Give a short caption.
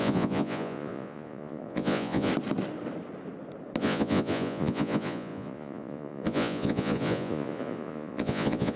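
Hallmark Fireworks 'Game On' firework firing shot after shot. Each shot is a cluster of sharp cracks and bangs.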